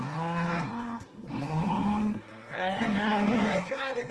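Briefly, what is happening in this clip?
A herd of cows lowing, many moos overlapping one another.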